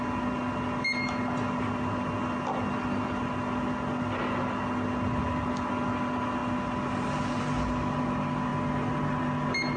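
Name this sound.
coordinate measuring machine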